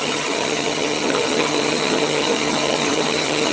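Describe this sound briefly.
Countertop blender running steadily, grinding peanuts into peanut butter, with a constant whirring tone over the churning of the nuts.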